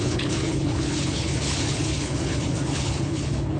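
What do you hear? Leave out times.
Steady running rumble heard inside a moving Swiss SBB panorama passenger coach.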